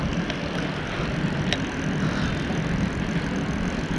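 Steady low rumble of wind and rolling noise on the microphone of a camera carried on a moving bicycle, with a couple of faint clicks.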